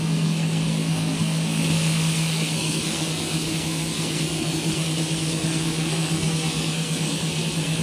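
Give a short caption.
Steady machinery hum with an even hiss over it, typical of stone-working machines running in a granite workshop.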